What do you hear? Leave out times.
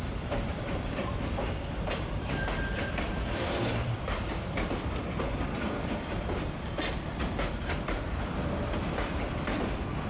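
Vietnam Railways passenger coaches rolling past at close range: a steady rumble of wheels on rail, with repeated clacks as the wheels cross rail joints.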